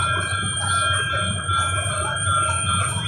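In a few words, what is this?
frying onions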